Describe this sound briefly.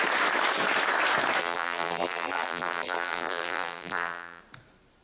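A roomful of people applauding.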